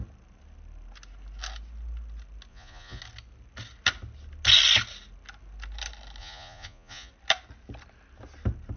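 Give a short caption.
Horizon 202 panoramic camera worked by hand: a run of clicks and ratcheting from the film-advance lever, shutter button and speed dial.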